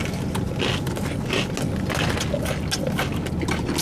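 Biting and chewing into a fried chicken sandwich topped with crunchy Takis rolled tortilla chips: a scattering of short crunches and mouth clicks over a steady low hum.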